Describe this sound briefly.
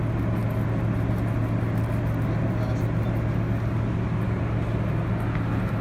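Steady low drone of a ship's engines and machinery, an even hum that does not change.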